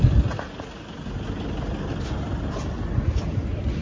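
Outdoor background noise with a low rumble, louder in a short burst near the start and then steady.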